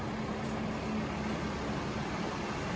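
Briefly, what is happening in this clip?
Three-axle double-decker bus driving slowly past under a concrete deck, its engine giving a steady low hum over road and engine noise that grows slightly louder.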